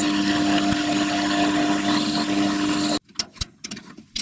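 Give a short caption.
Metal lathe running steadily while turning a steel part, a constant mechanical hum with several steady tones and a hiss of cutting.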